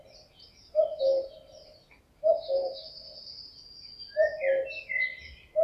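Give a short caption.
A male common cuckoo gives its two-note falling "cuck-oo" call.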